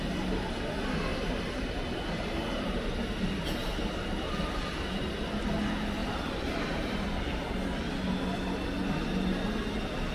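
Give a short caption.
Shopping mall concourse ambience: a steady low rumble of background noise with faint, indistinct voices carried through a large, hard-surfaced hall.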